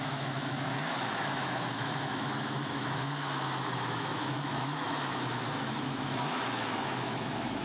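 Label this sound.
car engine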